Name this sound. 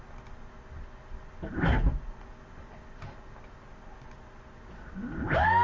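electric motor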